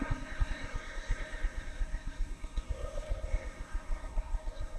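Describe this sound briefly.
Model flying boat's motor and propeller running in flight, a pitched whine that rises and falls as the throttle and distance change.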